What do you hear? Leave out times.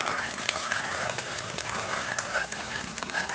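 A flock of geese honking, many short calls overlapping one another.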